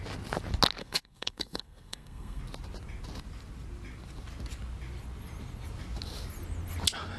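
Soft foam squishy toy being squeezed and rubbed by fingers close to a binaural microphone: scraping, crackling handling sounds, with a quick cluster of sharp clicks about half a second in and a single sharp click near the end.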